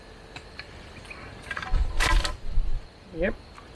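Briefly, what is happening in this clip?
Bolt cutters snapping through a steel chain link.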